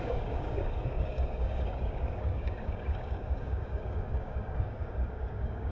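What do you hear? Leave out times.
Underwater noise picked up by an action camera in its waterproof housing while a freediver swims down.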